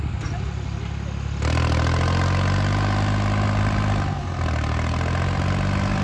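New Holland 3630 tractor's diesel engine running steadily under load while pulling a tillage implement through dry soil. The sound gets suddenly louder about one and a half seconds in, and the engine note sags briefly past the middle, then steadies.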